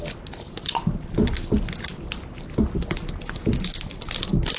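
Crunchy chewing of a freeze-dried sour gummy worm close to the microphone: a run of short, sharp crackles. Near the end, a plastic candy packet crinkles in the hands.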